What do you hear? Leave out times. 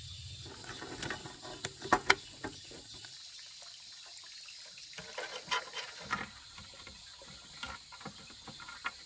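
Steady, high-pitched insect chorus, like crickets, with scattered sharp clicks and knocks.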